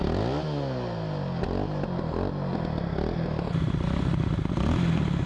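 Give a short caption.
Sport quad (ATV) engines idling.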